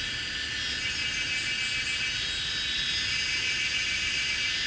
水上巷, 桃米里 - Cicada and birds sounds
Cicada sounds, Birds singing, face the woods
Zoom H2n MS+ XY